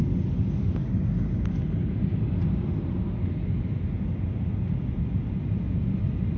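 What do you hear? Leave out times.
Steady cabin noise of a jet airliner descending on approach with its flaps extended: a low, even rumble of engines and airflow heard from a window seat over the wing.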